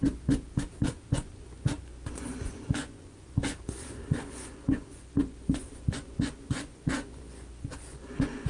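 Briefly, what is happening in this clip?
Sharpie marker tapping and stroking on a thin wooden model piece while colouring in a small design.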